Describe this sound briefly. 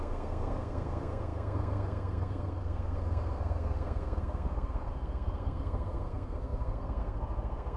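Motorcycle cruising at a steady speed, its engine running under a constant rush of wind on the microphone. The sound is loud and even throughout, with a heavy low rumble.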